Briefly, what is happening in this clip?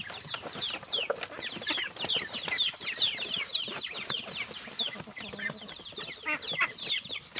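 A flock of young ducklings peeping without pause, many short high peeps falling in pitch and overlapping, as they crowd around feed.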